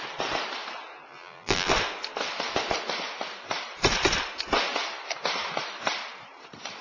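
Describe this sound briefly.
Military rifle gunfire firing blank rounds in an exercise firefight.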